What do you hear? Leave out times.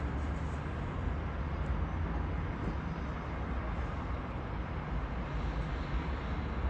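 Steady low rumble and hiss of dense, slow-moving city traffic on a multi-lane road interchange during a traffic jam.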